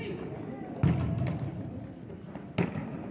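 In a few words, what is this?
basketball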